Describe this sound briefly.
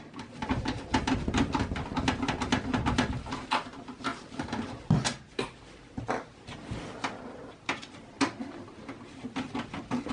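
Phillips screwdriver backing the screws out of a 92 mm rear case fan in a steel PC chassis, with scattered clicks, scrapes and knocks of metal and plastic as the fan is worked loose and lifted out.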